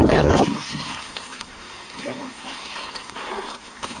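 Water sloshing around a woven bamboo coracle as a wooden paddle works it, quiet after a loud rumble of noise that stops suddenly under a second in.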